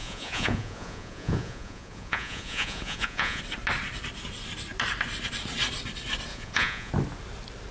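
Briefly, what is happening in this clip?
Chalk writing on a chalkboard: faint scratching strokes and sharp little taps at irregular intervals as words are written.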